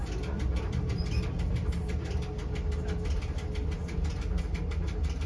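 Rigi rack railway train running, heard from inside the driver's cab: a steady low rumble with a fast, even clatter from the running gear, and a faint steady whine.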